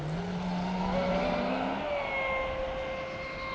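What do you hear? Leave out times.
Pro Boat SonicWake RC speedboat's brushless electric motor whining at speed on the water.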